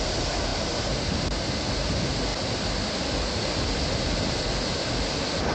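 Chinna Suruli waterfall in full flow after continuous rain: a steady roaring rush of water pouring down over the rock.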